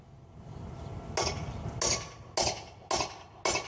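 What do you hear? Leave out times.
Sharp metal-on-metal strikes from hammering on a part held in a stand.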